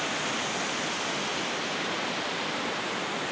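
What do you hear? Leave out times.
Mountain stream rushing: a steady, loud hiss of falling water with no change.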